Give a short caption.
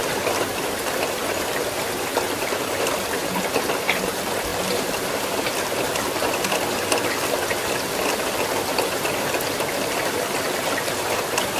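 Steady rain falling, a continuous even patter with a few louder single drop taps standing out now and then.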